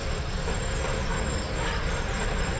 Soundscapes > Urban
Versova Andheri Mumbai Construction Urban December 2025 2
Construction sounds of tall buildings captured among shorter buildings. Interesting decay of jackhammer hammer drill circular saw sounds. Captured in Inlaks, a housing society of old short 3 storey buildings set to be demolished. Part 2 of 2